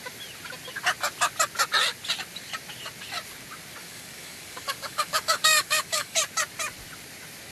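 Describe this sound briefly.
Chickens calling in two bursts of quick, repeated loud notes.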